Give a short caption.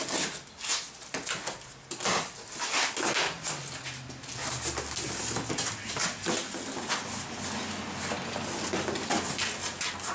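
A large cardboard shipping box being opened: plastic packing straps cut, the taped top seam slit and the cardboard flaps pulled open and folded back, giving a run of irregular sharp snaps, scrapes and rustles.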